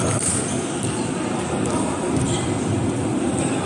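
Large indoor sports hall's room sound: a steady low rumble with faint distant voices of players and an occasional knock.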